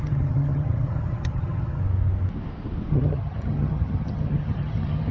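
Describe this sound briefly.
A low rumble.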